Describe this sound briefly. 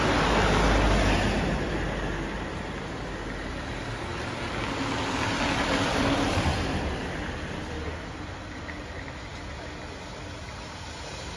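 A line of SUVs and cars driving past one after another: several swells of engine and tyre noise, each rising and fading as a vehicle goes by, over a low steady rumble.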